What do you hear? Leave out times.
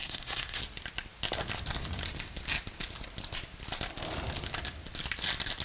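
A trading-card pack's foil wrapper being torn open and crinkled by hand.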